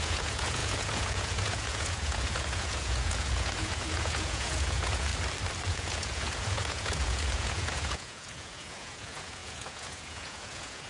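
Steady rain falling on forest foliage, a dense pattering of small drops, over a low rumble. Both drop away about three-quarters through, leaving quieter rain.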